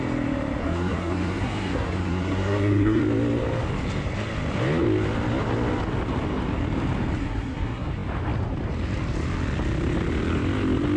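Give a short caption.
Dirt bike engine heard on board while being ridden around a motocross track. The revs rise and fall again and again with throttle and gear changes, with several quick climbs in pitch.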